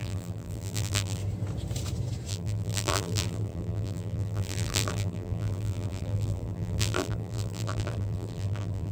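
Bucket-shaped block of dried red dirt crunching and crumbling in the hands over a bowl of wet red dirt paste: irregular crunches every second or so, the loudest a sharp snap just after the start. A steady low hum runs underneath.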